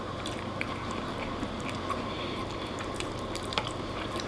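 A person eating spaghetti: quiet chewing and small wet mouth sounds, with scattered faint clicks of a fork against a wooden plate.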